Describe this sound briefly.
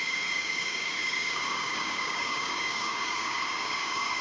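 F-16 Fighting Falcon's jet engine running as the fighter taxis in, a loud steady high-pitched turbine whine.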